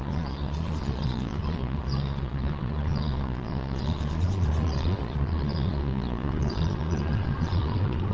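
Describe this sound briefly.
Steady low engine rumble outdoors.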